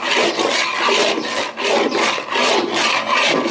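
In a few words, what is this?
spatula scraping pan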